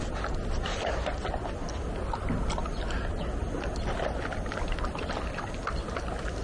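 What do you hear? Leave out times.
Dogs taking jerky treats from a hand and chewing, heard as scattered small clicks and mouth sounds.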